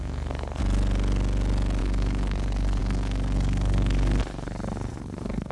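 Motorboat engine running with a steady hum, growing louder about half a second in and falling back about four seconds in, its pitch wavering near the end.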